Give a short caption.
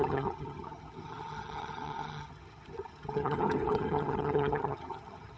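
Scuba diver breathing through a regulator underwater.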